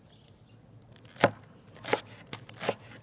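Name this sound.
hand blender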